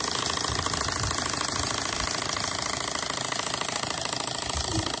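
Small steam engine of a model steam launch running, a rapid even chuffing beat. A couple of brief low thumps about a second in and near the end.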